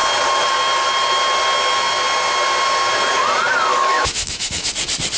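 Longer B1 30W diode laser engraver running while engraving a stone: a steady fan hiss with a constant high whine. About four seconds in it stops and gives way to a rapid run of even clicks.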